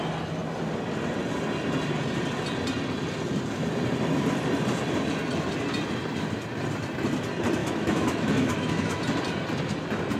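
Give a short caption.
Freight cars of a long mixed freight train rolling past at speed as the train accelerates, the wheels clacking over the rail joints.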